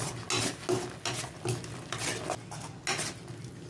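A spoon stirring thick masala paste frying in oil in a stainless steel kadai, clinking and scraping against the pan about five times at uneven intervals over a faint sizzle. The paste is being stirred until the oil separates from it.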